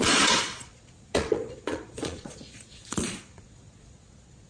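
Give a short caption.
Hands handling a hard plastic container.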